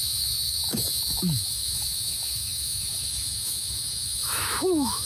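Steady high-pitched insect drone of a summer field, broken by a sharp click about a second in and two brief calls that glide down in pitch, one just after the click and one near the end.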